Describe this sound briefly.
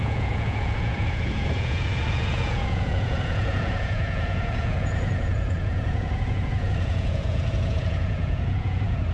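Adventure motorcycle engine running at low road speed: a steady low rumble whose pitch drifts gently up and down with the throttle.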